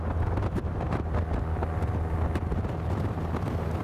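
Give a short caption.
E-Type Jaguar's straight-six engine heard from inside the open car as it accelerates.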